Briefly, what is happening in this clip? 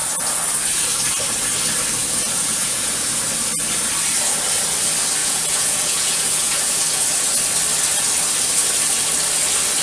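Kitchen faucet running water into the sink as a steady rush.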